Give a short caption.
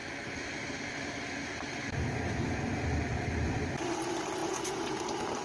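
Hot water poured from an electric kettle into a pot, a steady splashing fill.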